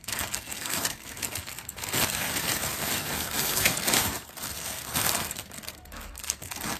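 A clear plastic bag crinkling and rustling as it is handled and pulled off a black plastic car cup holder, loudest in the middle and tailing off near the end.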